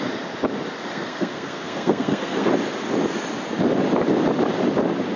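Strong gusting wind buffeting the phone's microphone with crackles, over the rush of heavy surf breaking below.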